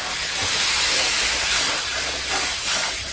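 Milk poured into a hot pan of butter-and-flour roux, hissing and sizzling steadily as it hits the pan, easing slightly near the end.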